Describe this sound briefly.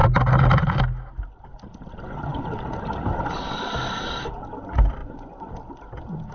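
Underwater noise heard through a diver's camera housing: a steady low hum.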